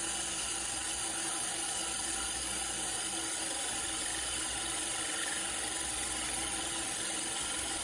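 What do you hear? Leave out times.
Handheld electric core drill running steadily, its diamond core bit grinding dry into granite, with compressed air hissing from a blow gun that clears the stone dust from the cut.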